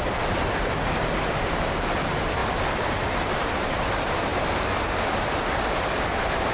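Steady rush of a shallow, rocky river's flowing water.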